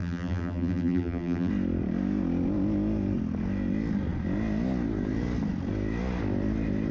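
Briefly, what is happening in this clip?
Kawasaki 250cc dirt bike engine being ridden hard, its revs rising and falling over and over through the throttle and gear changes, heard from the rider's helmet with wind noise.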